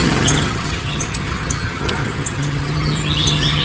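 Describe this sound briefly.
Small wild songbirds chirping and calling, many short high notes with a few quick rising calls, over faint outdoor background noise.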